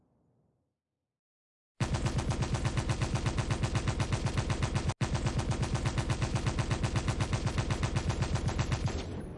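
Machine gun firing one long, rapid burst of evenly spaced shots lasting about seven seconds, with a split-second gap about halfway through. Its echo then dies away over about two seconds. Before the burst, the tail of earlier fire fades to a moment of silence.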